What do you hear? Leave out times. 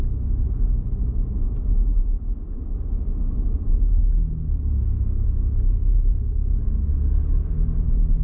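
Car driving: a steady low rumble of engine and tyres, with a hum that shifts in pitch now and then.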